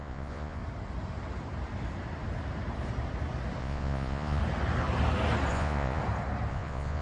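Freight train of grain hopper wagons rolling along the track with a steady low rumble. A lorry passes close on the adjacent road, swelling the noise to its loudest about four and a half seconds in; a single sharp click comes near the end.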